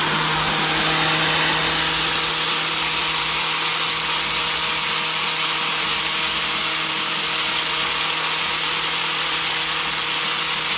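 Angle grinder with a flap wheel running steadily as it grinds a rounded corner into a pane of window glass kept wet with water.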